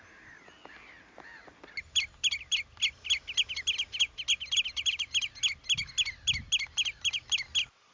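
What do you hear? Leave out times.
Common redshank alarm-calling.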